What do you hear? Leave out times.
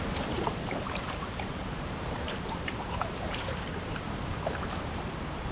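Steady rain falling on creek water: an even hiss dotted with many small drop ticks.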